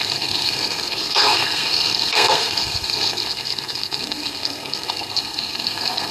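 Broccoli and vegetable stir-fry sizzling steadily in a metal pan as a metal spoon stirs it, with two sharp clinks of the spoon against the pan about one and a half and two and a half seconds in.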